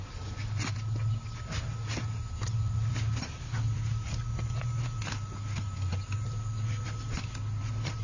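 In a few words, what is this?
blade striking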